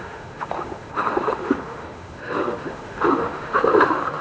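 A hooked pike thrashing at the surface of the water, three or four bursts of splashing about a second apart.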